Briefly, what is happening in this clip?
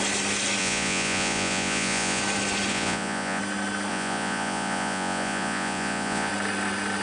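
Small metal lathe running, its spindle and motor giving a steady hum with a high whine, while an abrasive pad rubs a spinning wooden knob and adds a hiss.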